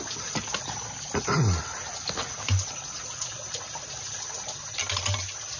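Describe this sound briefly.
Creek water trickling steadily over limestone bedrock, with a few short sharp knocks and scrapes scattered through it.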